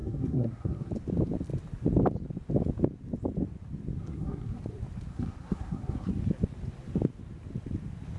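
Outdoor ambience: a steady low rumble with many irregular short knocks through it.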